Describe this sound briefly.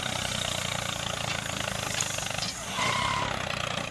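Steady low engine drone of a tractor idling, heard with a miniature toy tractor as it pushes gravel with its blade.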